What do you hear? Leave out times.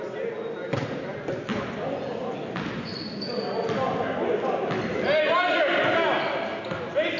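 Echoing gym sound of a basketball game: players' voices calling out over a ball bouncing on the hardwood floor, with sharp knocks and short high squeaks.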